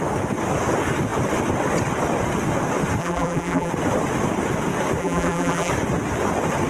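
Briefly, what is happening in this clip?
Loud, steady wind rush buffeting the microphone of a camera on a moving motorcycle, with the bike's running and road noise underneath.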